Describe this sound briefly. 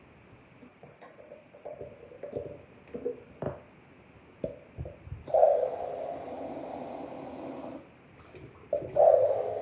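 A person blowing out two long, hissing breaths through pursed lips, each starting sharply and trailing off.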